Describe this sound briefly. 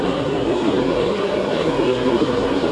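Ocean surf breaking and washing in as a steady rush, with wind on the microphone.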